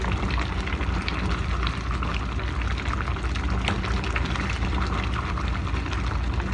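A thick chicken and potato stew simmering in a pan on a gas burner while a wooden spatula stirs it: wet bubbling and sloshing with frequent small irregular clicks of the spatula, over a steady low hum.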